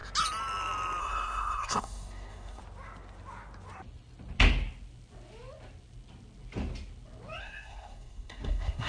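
A small dog gives one long, steady, high-pitched whine. After a cut, a cat hanging on a lever door handle meows, with a thump about halfway through and the door knocking near the end.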